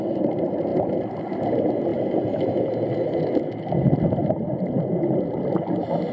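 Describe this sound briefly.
Muffled underwater rush picked up through an underwater camera housing.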